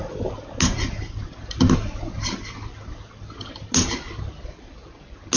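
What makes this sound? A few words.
carving chisel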